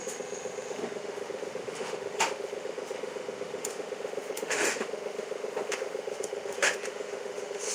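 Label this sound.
ratchet wrench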